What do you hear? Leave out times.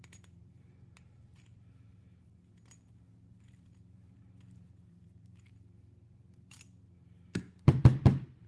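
A hand-held coax cable prep tool being twisted around LMR-400UF coax to strip the jacket further back, giving scattered small clicks and a faint scrape over a low steady hum.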